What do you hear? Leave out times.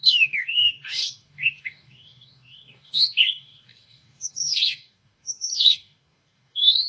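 Oriental magpie-robin singing energetically.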